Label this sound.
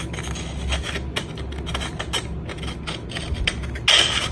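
handling clicks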